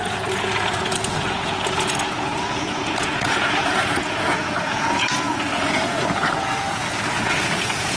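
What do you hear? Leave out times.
Mountain bikes riding past on a dirt trail, tyres crunching over loose dirt and gravel.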